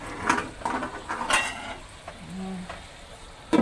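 Metal spatula scraping and clattering in an aluminium wok of stir-frying broccoli and fried tofu over a light sizzle. Near the end, a single loud clang as the aluminium lid is set on the wok to cover it.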